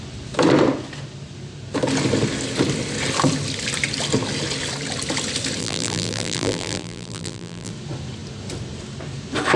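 Kitchen tap water pouring over tomatoes, potatoes and herbs being rinsed in a plastic tub. The flow starts about two seconds in and eases off about five seconds later. A knock comes near the start and a brief loud clatter near the end.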